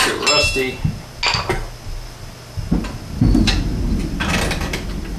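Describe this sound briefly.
Metal clicks and clinks of rear drum brake hardware (springs, pins and shoe parts) being worked loose and handled on the backing plate.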